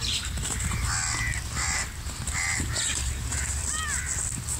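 Crows cawing repeatedly, short calls coming several times a second, over a steady low rumble.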